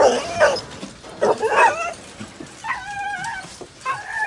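Kennelled dogs barking and yipping, a sharp bark at the start and another about one and a half seconds in, followed by two drawn-out, wavering whines.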